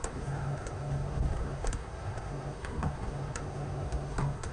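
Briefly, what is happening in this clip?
Scattered small clicks and taps of pliers and component leads against a tube radio's metal chassis as a replacement filter capacitor is worked into position, over a steady low hum.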